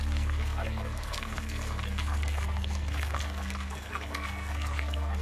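River water lapping and trickling against a rock-lined bank, with the steady rush of a wide, fast-flowing river behind it.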